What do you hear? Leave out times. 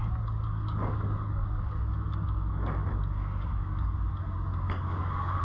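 Steady drone of engine and road noise inside the cabin of a C7 Corvette Z06 cruising at an even speed, its supercharged 6.2-litre V8 holding a low, constant note.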